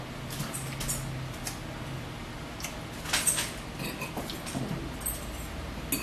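Metal forks clinking and scraping against ceramic bowls and plates, a few light clicks here and there, the sharpest about three seconds in, with chewing.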